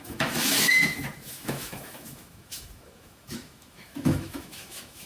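Hand and paper towel rubbing across a CRT monitor's plastic case, with a short squeak about half a second in, then scattered light knocks and clicks of handling and a sharper click near the end.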